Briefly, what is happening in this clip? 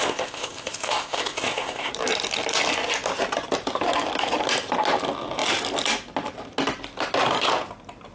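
Clear plastic blister tray crinkling and crackling.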